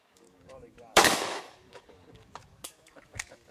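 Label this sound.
pistol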